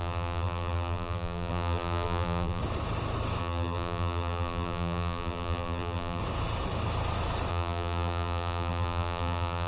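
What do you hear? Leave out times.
Semi-truck's diesel engine running steadily as the tractor drives slowly, with a low hum and road noise.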